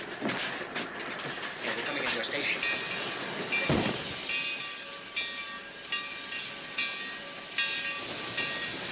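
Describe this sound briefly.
Steam train sounds.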